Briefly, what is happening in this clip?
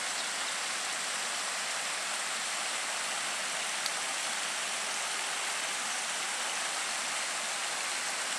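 Assiniboine River floodwater spilling over the edge of a paved highway and cascading down the eroded ditch bank: a steady rush of running water.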